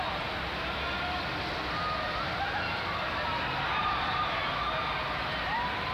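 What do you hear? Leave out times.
Steady city street noise of traffic.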